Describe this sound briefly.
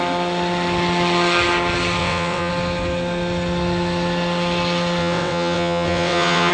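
RC airboat's NTM PropDrive 50-60 brushless outrunner motor spinning an APC 7x8 air propeller, a steady buzzing whine held back to about half throttle because the spinner is out of balance.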